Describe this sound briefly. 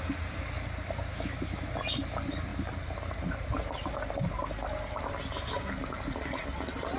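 Mustard gravy boiling in a wok, faint bubbling and crackling as fried pabda fish are laid into it.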